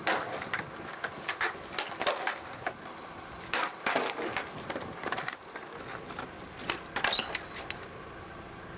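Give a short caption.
Skateboard flatland tricks on concrete: repeated sharp pops of the tail, clacks of the board landing and wheels rolling.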